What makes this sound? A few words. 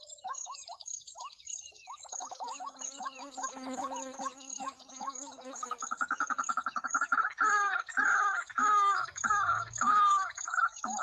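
waterhen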